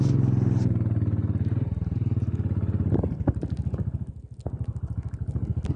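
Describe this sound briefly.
Royal Enfield Bullet 500's single-cylinder four-stroke engine thumping as the bike climbs.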